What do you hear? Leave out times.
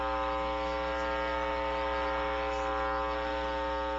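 Steady electrical mains hum: a buzzing drone of several layered tones that does not change, with faint hiss above it.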